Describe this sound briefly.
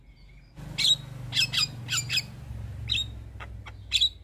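Javan myna singing.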